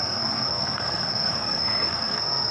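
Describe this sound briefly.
Crickets chirping in one continuous high trill.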